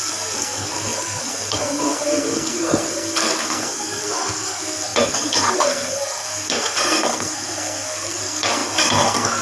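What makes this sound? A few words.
ladle stirring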